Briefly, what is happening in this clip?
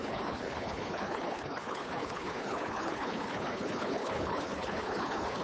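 Steady rain pouring onto a wet surface: a dense, even hiss of countless drops with no pauses.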